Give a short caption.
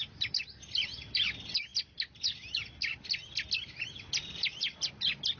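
Prenjak, a small songbird, singing.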